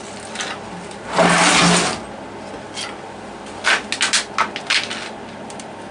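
Handling noises from hookup wires and connector being worked by hand: a brief rustling scrape about a second in, then a quick run of sharp clicks and taps around the middle.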